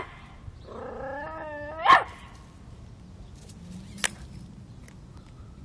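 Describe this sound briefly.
Miniature Pinscher puppy barking at a cat: high-pitched yaps in rapid volleys of three or four, with short pauses between volleys.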